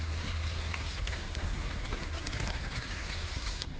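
Steady wind and ride rumble on a moving bicycle's action camera, with scattered light ticks, and the sound briefly cuts out near the end.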